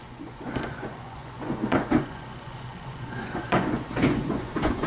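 A few scattered light knocks and clicks, about half a dozen, spaced irregularly over faint room noise.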